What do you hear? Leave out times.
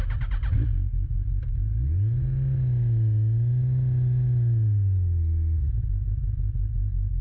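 Sport motorcycle riding off through a GoPro's microphone.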